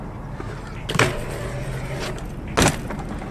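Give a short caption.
BMX bike on a concrete skatepark: four sharp knocks as the wheels drop and land.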